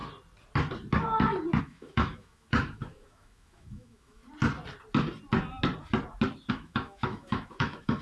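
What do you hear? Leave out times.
A basketball bouncing: a few separate bounces.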